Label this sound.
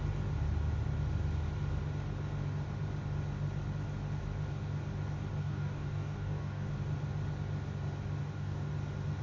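hum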